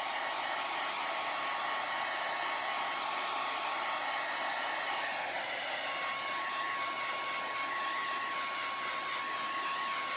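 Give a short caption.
Handheld hair dryer running steadily.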